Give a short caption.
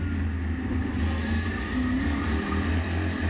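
Race truck engine heard from the onboard camera, under racing load. The revs climb on each straightaway.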